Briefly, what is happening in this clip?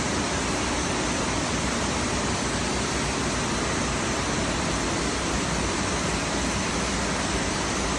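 Steady, even running noise of CAT6 network cable production machinery: wire pay-off and pair-stranding machines in operation.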